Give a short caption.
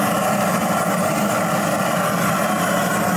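A handheld propane torch firing steadily into split oak logs in a smoker's firebox to light the fire. It makes a continuous, even hissing roar.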